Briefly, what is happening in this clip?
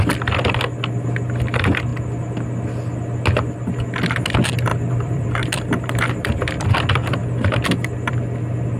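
Typing on a computer keyboard: irregular keystrokes, some in quick runs with short pauses between, over a steady low hum.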